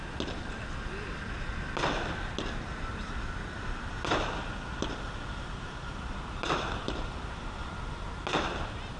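A 200-gram consumer firework cake (Six Gun) firing shot after shot: a loud sharp bang about every two seconds, four in all, each followed about half a second later by a smaller pop.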